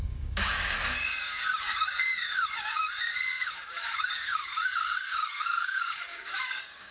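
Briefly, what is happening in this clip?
A faulty Skil circular saw whose motor runs unevenly.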